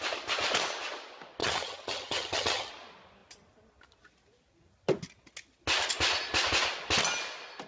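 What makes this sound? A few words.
pistol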